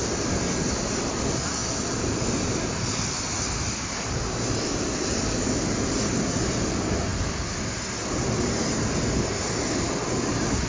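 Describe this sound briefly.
Airbus A330-200 airliner noise heard from inside the cabin.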